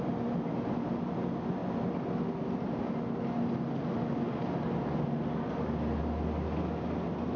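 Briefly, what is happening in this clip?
EF64 1000-series DC electric locomotive moving slowly away, a steady machine hum with several whining tones that drift slightly lower and fade as it goes, echoing in the station hall.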